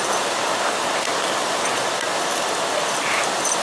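Steady outdoor background hiss with faint high chirps. Two sharp clicks come about a second apart, around the middle.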